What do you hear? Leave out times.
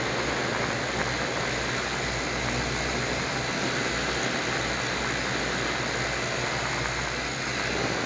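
Motor and propeller of a small remote-controlled aircraft droning steadily, heard from a camera mounted on it, with wind rushing past.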